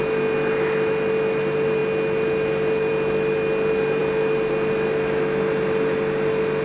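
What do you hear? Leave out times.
A steady electrical hum on one pitch.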